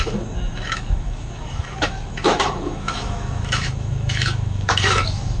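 Trowel tapping and scraping on concrete hollow blocks as they are set in mortar: about ten sharp, irregular knocks, the loudest about two and four and a half seconds in, over a low steady hum.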